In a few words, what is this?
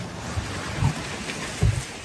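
animal roar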